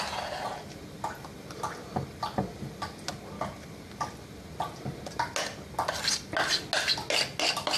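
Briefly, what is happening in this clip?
A metal spoon scraping and tapping against a glass mixing bowl as thick cake batter is scraped out into a cake tin. The sound comes in quick runs of clicks and scrapes.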